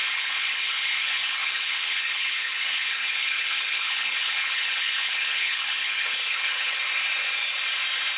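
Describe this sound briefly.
Angle grinder with a sanding disc grinding a steel weld flush.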